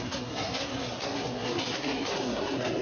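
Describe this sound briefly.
Passenger train carriage rolling along the track, with its wheels clattering over the rail joints in an irregular run of clicks over a steady rumble, as the express pulls into a station. Heard from an open carriage doorway.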